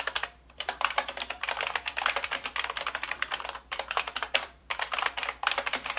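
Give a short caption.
Typing on a computer keyboard in bursts.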